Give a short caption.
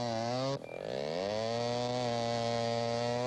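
Gasoline chainsaw cutting into the trunk of a dead tree, running steadily at high revs.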